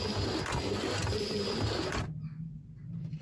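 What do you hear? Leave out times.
Model railway locomotive's small electric motor running on the track, a steady low hum with scattered light clicks.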